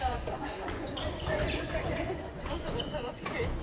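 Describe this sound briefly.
Badminton rackets hitting shuttlecocks on several courts in a reverberant sports hall: sharp, irregular smacks throughout.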